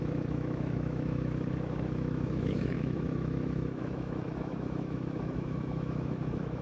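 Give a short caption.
Motorcycle engine running steadily at cruising speed, with wind and road noise from the ride.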